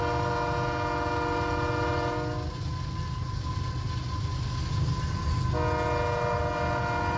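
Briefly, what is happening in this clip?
Canadian Pacific diesel locomotive's horn sounding the grade crossing signal, two long blasts, a short one and a long one, over the low rumble of the moving train.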